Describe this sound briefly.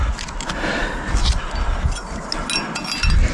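Rock-climbing rack clinking: metal cams and carabiners on the harness knocking together in a scatter of sharp, ringing clicks, along with scuffing against sandstone as the climber hand-jams up a crack. A few low thumps come through.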